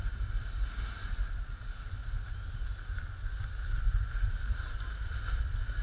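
Snowboard sliding down a groomed slope, its base running over packed snow: a steady low rumble with a light scraping hiss above it.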